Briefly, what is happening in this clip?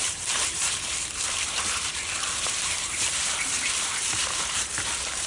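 A hand in a plastic bag mixes raw egg into minced pork and shrimp dumpling filling, giving a steady crinkling of plastic and wet squishing of the meat.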